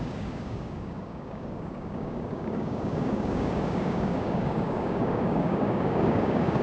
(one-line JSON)
{"title": "台26線南田海岸, Daren Township - rolling stones and waves", "date": "2018-03-23 11:35:00", "description": "Sound of the waves, wind, Wave impact produces rolling stones\nZoom H2n MS+XY", "latitude": "22.25", "longitude": "120.89", "altitude": "4", "timezone": "Asia/Taipei"}